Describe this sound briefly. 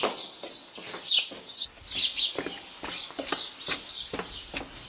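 Small birds chirping over and over, with hard footsteps knocking on a cobblestone street underneath.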